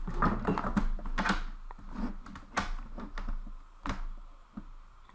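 A run of quick clicks of keys being tapped, as in typing. They are thickest over the first three seconds and thin out toward the end.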